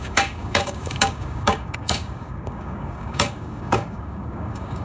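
A baseball bat striking a small toy car lying on grass: a quick run of six sharp knocks in the first two seconds, then two more about three and a half and four seconds in.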